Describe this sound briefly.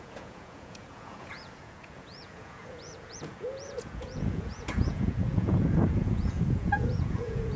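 Eurasian coot chicks calling: runs of short, high, repeated peeps in several bouts while being fed by the adults. A heavy low rumble runs underneath through most of the calling.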